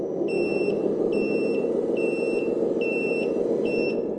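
Reversing beeper from the sound module of a 1/14 RC Benz 8x8 truck, beeping five times at an even pace of a little over one beep a second, as the truck runs in reverse. Under it runs the module's steady simulated truck-engine sound.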